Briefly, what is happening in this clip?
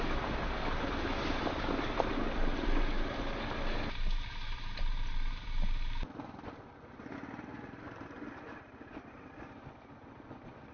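Motorcycle riding along a rough, stony dirt trail: the engine runs under the steady noise of the ride, with scattered knocks and rattles as the bike goes over rocks.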